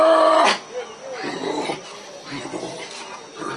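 A loud, drawn-out cry about a second long that cuts off abruptly, followed by faint murmuring voices.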